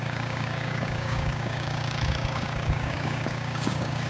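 Snow shovel blade pushed steadily along through snow, a continuous scraping hiss, with a couple of faint crunches.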